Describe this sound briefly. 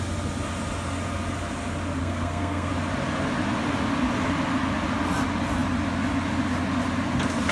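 John Deere tracked excavator's diesel engine running steadily with a low drone while the machine works, with a few sharp snaps as branches break.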